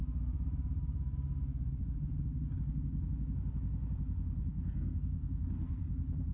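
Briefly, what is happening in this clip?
Side-by-side UTV engine running steadily at low speed, heard from inside the cab, with a few light knocks as it crawls over rough ground.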